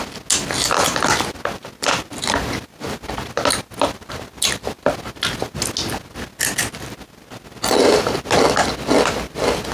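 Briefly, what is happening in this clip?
Crinkling and rustling of a Takis chip bag being handled.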